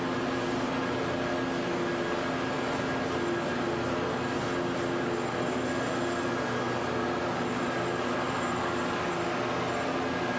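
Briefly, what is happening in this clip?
Corrugated cardboard production line machinery running: a steady mechanical din from rollers and motors, with a constant low hum and a steady higher tone.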